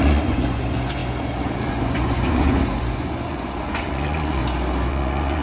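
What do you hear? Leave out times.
IHC 1055 tractor's diesel engine running steadily.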